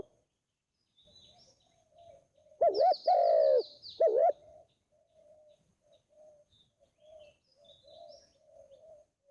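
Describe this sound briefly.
Spotted dove cooing.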